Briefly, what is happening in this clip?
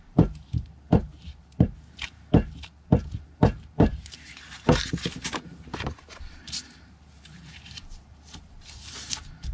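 Hands handling and smoothing sheets of paper on a wooden desk.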